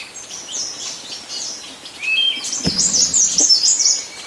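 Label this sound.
songbird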